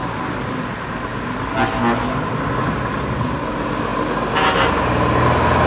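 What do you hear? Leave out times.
Heavy trucks driving past one after another with engines running, sounding their air horns: a few short toots.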